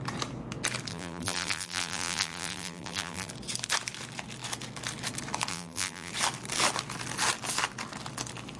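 Foil wrapper of a trading-card pack being torn open and crinkled by hand as the cards are pulled out: a dense run of irregular crackles.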